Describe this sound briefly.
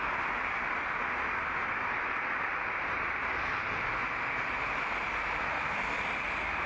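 Loud, steady hiss-like noise, strongest in the upper middle range, with no speech or distinct events.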